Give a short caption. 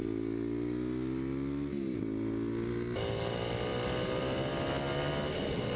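Kawasaki KLX250SF's single-cylinder four-stroke engine running through a Muzzy exhaust under way.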